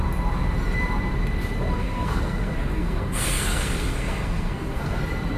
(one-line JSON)
{"title": "Zuoying Station, Kaohsiung City - Walking through the station", "date": "2014-05-21 19:35:00", "description": "Walking in the station hall, Kaohsiung Mass Rapid Transit\nSony PCM D50+ Soundman OKM II", "latitude": "22.69", "longitude": "120.31", "altitude": "12", "timezone": "Asia/Taipei"}